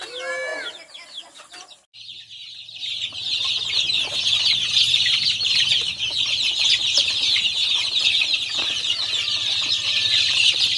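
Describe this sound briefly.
A brood of young chicks peeping all together, a dense, unbroken high chatter of many overlapping chirps.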